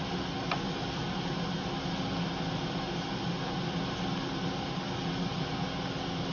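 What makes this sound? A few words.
machine hum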